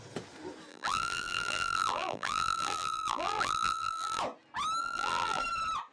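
A person screaming: a string of long, high-pitched shrieks, each held a second or more, starting about a second in.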